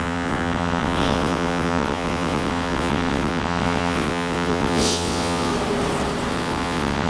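Steady highway traffic noise heard from an overpass: the tyre and engine rush of cars and trucks passing on the multi-lane road below, over a low steady hum. A brief louder rush comes about four and a half seconds in as a vehicle passes close beneath.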